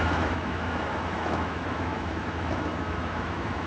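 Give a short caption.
Tsukuba Express TX-2000 series electric train running, heard inside the passenger car.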